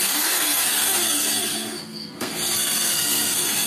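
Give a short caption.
Small electric power tool run in repeated short spurts, its motor rising in pitch and falling away again each time, about eight or nine runs with short pauses between them.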